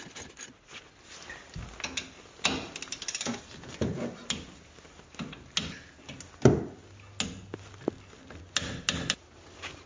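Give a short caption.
Metal clicks, taps and short scrapes of brake caliper parts, pads and hand tools being handled while front brake pads are fitted.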